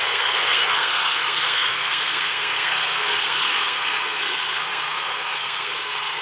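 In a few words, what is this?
ambient noise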